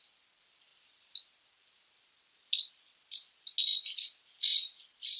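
Small metallic clicks and clinks from a chrome-plated Apeks US4 first-stage scuba regulator and its DIN fitting being turned over and worked in gloved hands. A couple of faint ticks come first, then a quick run of about eight bright, slightly ringing clinks in the second half.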